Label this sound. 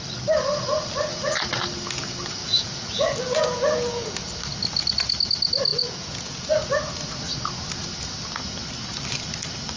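dog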